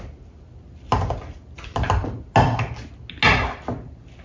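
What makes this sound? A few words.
potato masher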